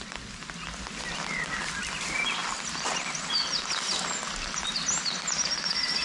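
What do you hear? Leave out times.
Small songbirds chirping in short calls and sweeps.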